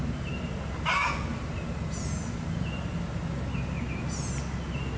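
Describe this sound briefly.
Birds chirping outdoors.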